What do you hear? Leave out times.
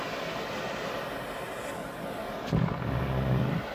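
Canister vacuum cleaner running steadily through a bare wand nozzle while it sucks at a cotton sock on a foot.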